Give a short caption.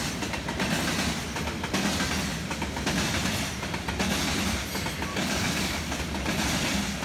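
Loaded freight train of covered hopper cars rolling past close by: a steady rumble of steel wheels on rail, with a regular clickety-clack as the wheels cross the rail joints.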